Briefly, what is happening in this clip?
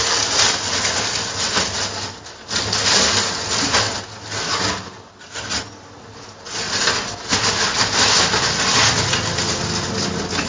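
Plastic bags rustling and crinkling in irregular bursts as fried papads are packed into them and the bags are tied, with a few short pauses.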